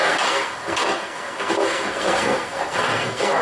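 A damp cloth wiping and rubbing a toy barn's plastic roof, in a series of separate scrubbing strokes, roughly one or two a second.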